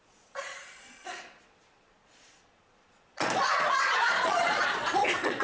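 People laughing: a short stifled snicker early on, then loud laughter breaking out about three and a half seconds in.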